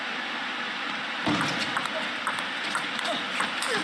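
A table tennis ball clicking against the rackets and the table in a quick rally, starting about one and a half seconds in, over steady background noise in the hall.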